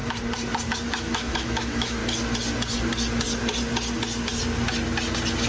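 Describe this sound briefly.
A spoon scraping and clicking against a plastic mixing bowl in quick, irregular strokes as a thick sauce is stirred together. A steady mechanical hum with a low rumble runs underneath.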